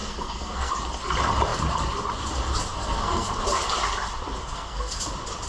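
Legs wading through a knee-deep pool of muddy water: water sloshing and swishing, with a few faint clicks.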